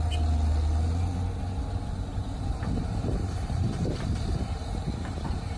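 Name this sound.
excavator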